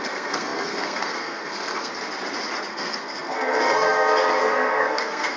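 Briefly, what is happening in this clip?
Freight train's boxcars rolling past close by with steady wheel-and-rail noise.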